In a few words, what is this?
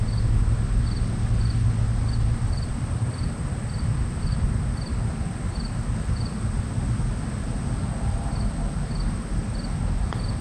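cricket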